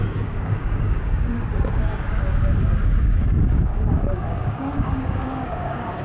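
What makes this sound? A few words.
background rumble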